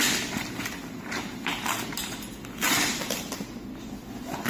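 Fabric cover rustling and sliding as it is pulled off the hand bike's metal frame, in a few short bursts: near the start, at about 1.7 and 3 seconds, and near the end.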